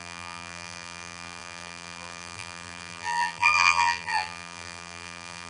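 A rooster crowing once, about three seconds in: a short first note, a long loud middle note and a short final note.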